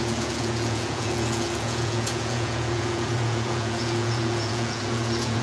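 Steady mechanical hum of a running motor, a low pitched drone with a few faint clicks over it, and a sharper click near the end.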